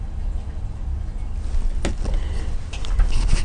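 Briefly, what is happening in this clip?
Handling of the makeup mirror and tools.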